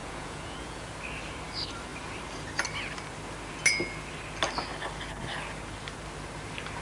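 A teaspoon clinks against a china teacup a few times as tea is stirred; the loudest clink rings briefly. Faint short bird chirps come and go.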